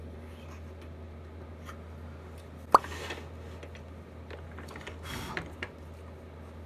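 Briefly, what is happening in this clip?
Handling noises as the pen mandrel and blank are taken off a wood lathe.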